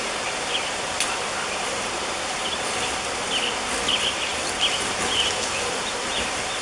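Steady buzzing hum of a large honey bee swarm clustered on a white fir branch, with one sharp click about a second in.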